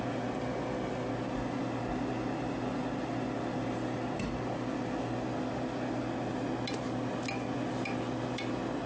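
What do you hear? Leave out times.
A steady hum of a kitchen appliance motor runs throughout. About a dozen sharp, brief clicks are scattered over it.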